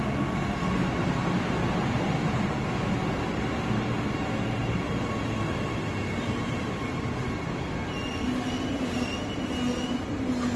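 Queensland Rail electric suburban train moving along the platform: a steady rumble of wheels on rail with a motor hum, and a thin, high wheel squeal over the last few seconds. The sound cuts off suddenly near the end.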